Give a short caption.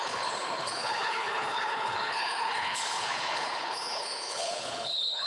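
Basketball game in an echoing gym: a dribbled ball bouncing, sneakers squeaking and players' voices during play.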